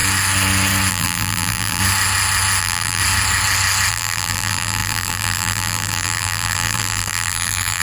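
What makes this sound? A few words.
tattoo machine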